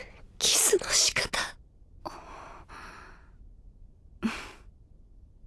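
A woman's breathy sighs and gasps, a few short breaths with the loudest about half a second in.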